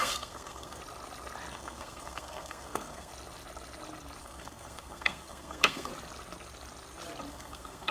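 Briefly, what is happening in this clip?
Tomato-and-pepper fish sauce simmering in an aluminium pot with a steady bubbling hiss, broken by scattered clinks and scrapes of a metal spoon against the pot.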